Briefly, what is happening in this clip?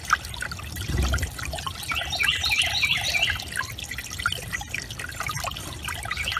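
Small backyard waterfall trickling and dripping into a pond.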